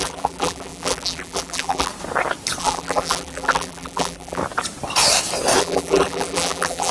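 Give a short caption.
Ice being bitten and crunched between the teeth, close to the microphone: a quick, irregular run of sharp cracks and crunches.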